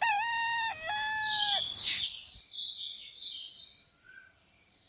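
A rooster crowing once, one drawn-out crow of several segments lasting about two seconds, followed by faint small-bird chirps over a steady high insect trill.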